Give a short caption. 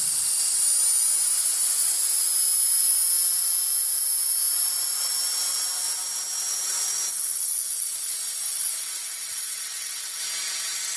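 Align T-Rex 450 Pro electric RC helicopter with a five-bladed rotor head spooling up.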